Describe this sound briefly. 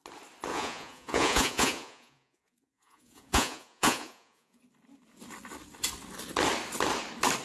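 Glock 34 9 mm pistol fired in quick pairs and short strings of shots.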